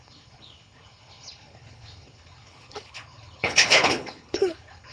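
A short burst of rustling and rattling about three and a half seconds in as a rabbit shoves a wicker tray of grass across the turf, followed by a sharp knock about a second later.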